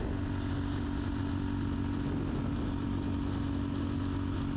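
Motorcycle engine running at a steady speed, cutting off suddenly near the end.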